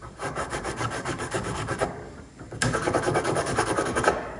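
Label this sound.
pencil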